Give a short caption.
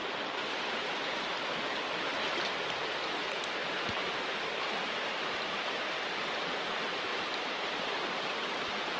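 Mountain stream rushing steadily over rocks and a rock ledge.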